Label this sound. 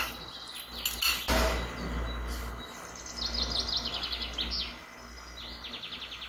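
dishes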